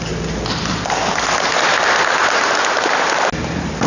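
Audience applauding: a dense patter of clapping that builds about half a second in and stops abruptly near the end.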